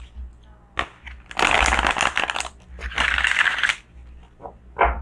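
A deck of large oracle cards being shuffled by hand: two rattling bursts of about a second each as the cards slide through the hands, then a few short, sharp taps of the cards near the end.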